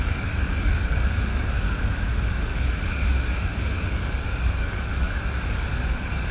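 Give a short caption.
Distant jet aircraft engines: a steady low rumble with a faint high whine on top, easing slightly.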